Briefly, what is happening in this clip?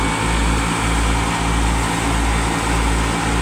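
Massey Ferguson 385 tractor's diesel engine running steadily under load, driving a grain thresher, with the thresher whirring over the engine's low, even pulse and a steady high whine above it.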